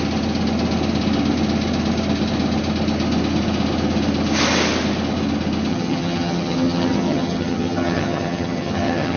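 Small two-deck vibro grader running with a steady vibrating hum. A brief hiss comes about four and a half seconds in.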